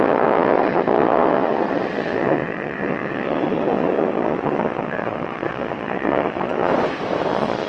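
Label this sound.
jet airliner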